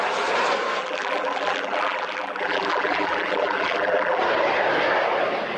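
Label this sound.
jet aircraft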